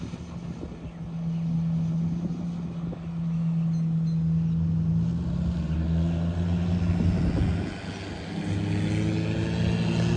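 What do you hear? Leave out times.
A vehicle engine running steadily.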